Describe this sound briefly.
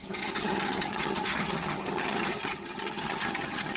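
Craftsman walk-behind lawn mower being pushed across a concrete floor on its wheels.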